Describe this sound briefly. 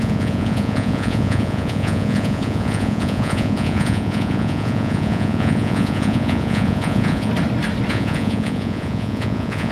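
Hitachi Zaxis 210F amphibious excavator travelling on its steel pontoon tracks: the diesel engine runs steadily under a constant clatter from the track cleats.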